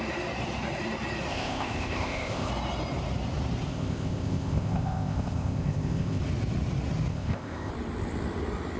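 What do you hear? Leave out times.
A diesel-hauled passenger train passing close: the locomotive's engine drones as it comes up.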